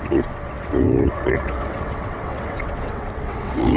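Young pigs grunting as they eat feed scattered in mud: a few short grunts, the strongest about a second in and another near the end.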